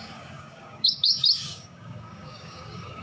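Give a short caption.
Scaly-breasted bulbul (cucak bersisik) calling.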